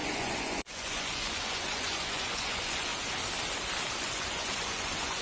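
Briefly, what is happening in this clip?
Water from garden fountain jets splashing down into a pool, a steady rain-like hiss.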